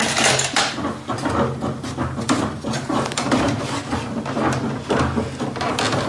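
Irregular clicks, taps and rustles of gloved hands working a steamed wooden rib into a boat's thin wooden stringer frame, with a steady low hum underneath.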